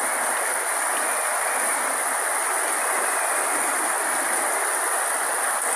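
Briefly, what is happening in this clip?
Steady rain falling, an even hiss, with a continuous high-pitched shrill of insects above it.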